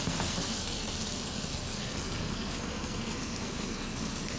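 Chicken frying in a pan: a steady sizzling hiss.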